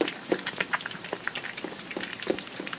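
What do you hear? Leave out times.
Cats eating wet cat food from glass bowls.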